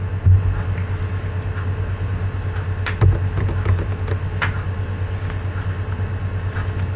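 A few scattered sharp clicks from the computer keyboard and mouse while text is being deleted, over a steady low hum.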